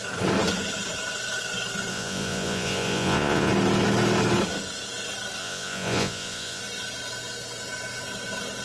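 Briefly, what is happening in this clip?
Industrial single-needle sewing machine.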